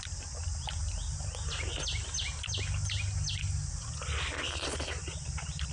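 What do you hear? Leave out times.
Close-miked eating sounds.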